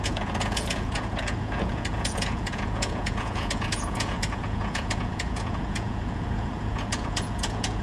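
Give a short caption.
An engine running steadily at an even speed.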